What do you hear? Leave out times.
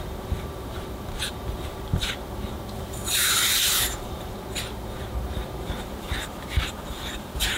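Spatula scraping and tapping against a glass mixing bowl as flour is cut into crumbly matcha cookie dough: many small clicks and taps.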